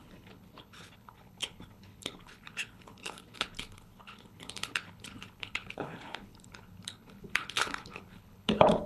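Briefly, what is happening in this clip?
Close-up eating sounds: crab leg shells cracking and crunching, with chewing and smacking, in many quick sharp clicks.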